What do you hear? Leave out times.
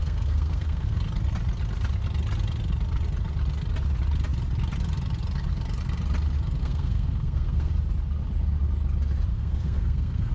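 Vintage farm tractor engine idling steadily, with a low, even running sound.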